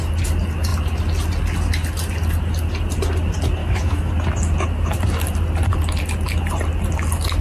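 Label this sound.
dog chewing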